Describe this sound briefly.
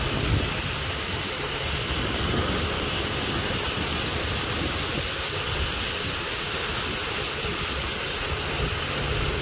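Several high-pressure water streams blasting steadily from a fire pump test header's outlets and spraying onto the pond, a loud, even rush with a steady low hum under it, as the fire pump runs at flow during its annual test.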